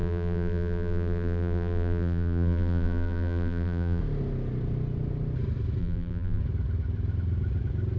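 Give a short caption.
UTV engine running under load.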